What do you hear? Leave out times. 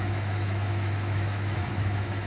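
Steady low electrical hum.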